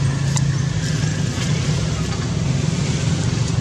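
A motor vehicle's engine running steadily, a low drone, with a few faint clicks.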